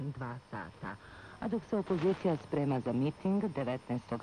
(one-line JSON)
{"title": "Radio under sanctions Belgrade, Serbia", "date": "1999-06-25 20:00:00", "description": "archive recording, from a trip to Belgrade in 1999", "latitude": "44.80", "longitude": "20.49", "altitude": "140", "timezone": "Europe/Belgrade"}